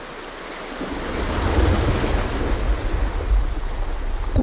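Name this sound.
ocean waves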